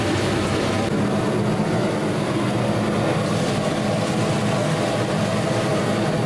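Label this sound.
kitchen equipment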